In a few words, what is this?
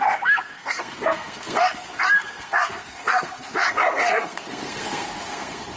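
dog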